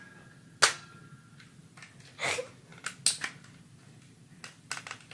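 Sharp plastic clicks and knocks from a jammed toy eraser maker being handled and prodded: a loud snap at the start, another about a second in with a brief ring, a rustle, then a couple of lighter clicks and faint ticks.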